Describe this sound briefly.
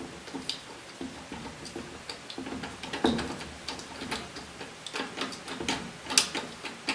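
Irregular clicks and light knocks of hands handling the wiring harness, connectors and metal parts inside an open furnace cabinet, while a new igniter is reconnected and set in place. The handling gets busier.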